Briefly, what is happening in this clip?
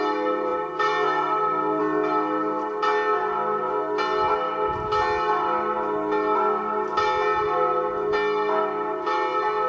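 Swinging church bells, cast or recast by G. Pruneri of Grosio in 1901, ringing a peal. Several bells sound together in a quick, steady run of strokes that overlap and keep ringing on.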